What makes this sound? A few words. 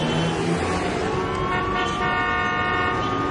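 siren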